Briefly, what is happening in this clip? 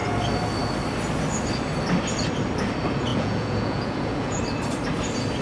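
Passenger trains rolling slowly over the points and crossings of a station approach, a steady rumble of wheels.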